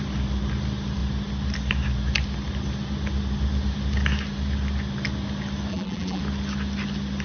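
A cat crunching a small homemade tuna-and-oat cracker, giving scattered short crisp clicks. A steady low hum runs underneath.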